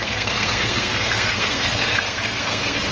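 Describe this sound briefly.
Chicken pieces frying in a stainless steel sauté pan on an electric stove: a steady, loud sizzle with small crackles.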